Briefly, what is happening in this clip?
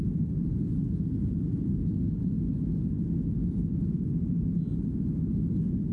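Jet airliner engines and airflow heard from inside the passenger cabin during the climb after takeoff: a steady, even low rumble.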